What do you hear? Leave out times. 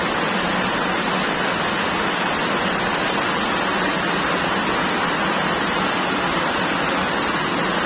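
Heavy rain pouring down steadily, a dense even hiss that does not let up.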